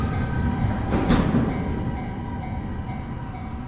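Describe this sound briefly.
Freight train of tank wagons rolling through a level crossing while the crossing's warning bell rings.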